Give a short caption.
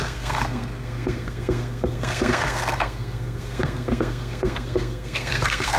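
A spatula stirring thick, salt-filled hot process soap in a ceramic slow-cooker crock: irregular gritty crunching and scraping with short clicks as the spatula works through the paste.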